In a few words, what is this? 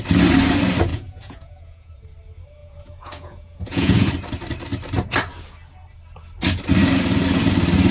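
sewing machine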